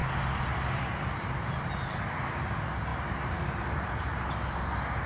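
Dawn outdoor ambience: a steady high-pitched insect drone, typical of crickets or katydids, over a low constant rumble.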